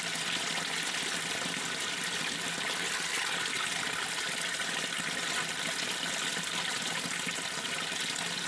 neoscenes: Mint Wash snow melt